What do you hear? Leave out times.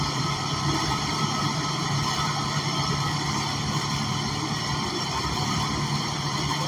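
Cabin sound from the rear of an ENC Axess transit bus: its Cummins Westport L9N natural-gas engine and Voith automatic transmission running steadily as the bus drives, a constant low hum with road and body noise over it.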